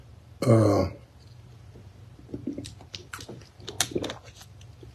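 A man drinking from a plastic water bottle: a short throaty swallowing sound about half a second in, then faint clicks and crinkles of the thin plastic bottle as its cap is twisted back on.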